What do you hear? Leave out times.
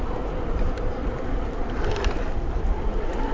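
Wind rushing over the microphone of a rider on a moving e-bike, a steady low rumble with the hiss of tyres on paving.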